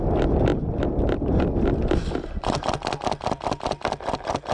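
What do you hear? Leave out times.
Running footsteps and rattling gear with rumbling wind and movement noise on a helmet-mounted camera.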